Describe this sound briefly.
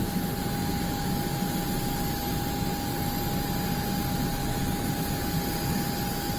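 Steady noise of a parked jet airliner being de-iced: a constant whine over an even rumble and hiss from the aircraft and the de-icing truck spraying it, unchanging throughout.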